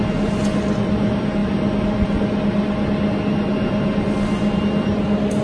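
Stepper-motor-driven Dobot conveyor belt running: a steady low hum with a fainter higher tone over a light hiss.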